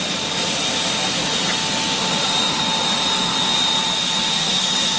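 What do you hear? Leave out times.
Converted 1967 Cub Cadet 125 garden tractor's 60-horsepower gas turbine engine running steadily as it drives by: a loud, even rushing noise with a steady high-pitched whine.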